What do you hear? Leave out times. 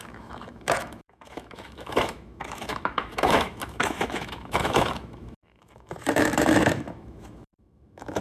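Food packaging crinkling and plastic food containers being handled, set down and their lids pressed shut: a string of separate rustles and clacks.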